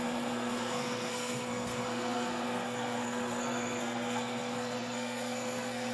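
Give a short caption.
Revair reverse-air hair dryer running: a steady, very loud rush of suction air with a constant motor hum and a high whine, its wand drawing the hair in to dry it.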